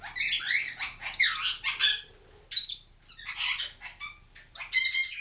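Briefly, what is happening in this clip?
Small green parrots chattering and squawking in rapid bursts of high, scratchy chirps, with short pauses between the bursts.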